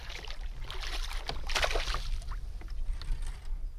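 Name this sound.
water splashing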